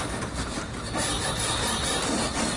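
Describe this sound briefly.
A stiff plastic-bristled brush scrubbing back and forth over the metal wire condenser coil on the back of a water dispenser, making repeated scraping strokes.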